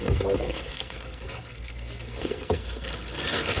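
Plastic shopping bags and a foil snack bag rustling and crinkling as they are handled and lifted out of a car trunk, with a sharp thump shortly after the start and a few light knocks.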